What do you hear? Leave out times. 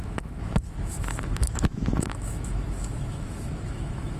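Scania truck driving at road speed, heard from inside the cab: a steady low drone of engine and tyres.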